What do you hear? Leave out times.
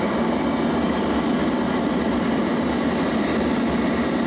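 Small propeller plane's engine and propeller running steadily, heard from inside the cabin, with a thin, steady high whine above the noise.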